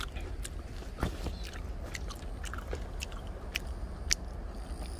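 Someone chewing freshly picked blueberries close to the microphone: irregular soft clicks and smacks from the mouth.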